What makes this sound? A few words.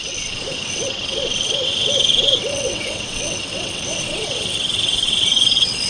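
insects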